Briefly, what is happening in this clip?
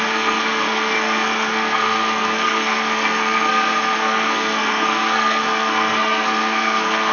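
Electric stand mixer running, its flat beater working chocolate-chip cookie dough in a stainless steel bowl.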